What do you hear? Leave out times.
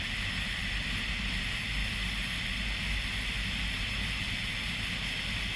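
Steady drone of a vehicle travelling at road speed: engine, tyre and wind noise that stays even throughout.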